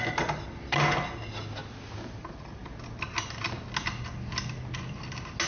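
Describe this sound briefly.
Hard clicks and knocks from handling an air filter element and fitting the airbox cover on a garden tractor's engine.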